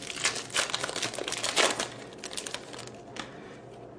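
Foil Yu-Gi-Oh! booster pack wrapper being opened and crinkled by hand: a dense run of crackling that dies down after about two and a half seconds, with one sharp click near the end.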